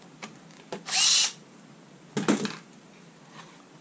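A Bosch cordless screwdriver runs in one short whirr about a second in, working a screw on the light's base. About two and a half seconds in comes a knock and rattle of the plastic housing being handled, with small clicks around it.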